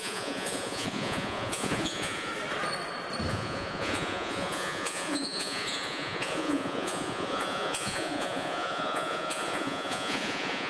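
Table tennis ball clicking off bats and table in a rally, mixed with clicks from rallies on other tables and background voices, echoing in a large sports hall.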